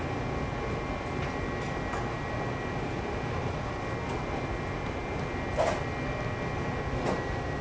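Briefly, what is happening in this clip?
Steady machine hum with a faint high whine in it, the drone of kitchen ventilation or air conditioning, broken by a few light clicks and taps spread through.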